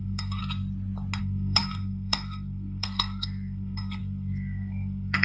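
A steel spoon tapping and clinking against a small bowl as chopped coriander leaves are scraped out into a bowl of mashed boiled potato: about a dozen sharp, irregular clinks, over a steady low hum.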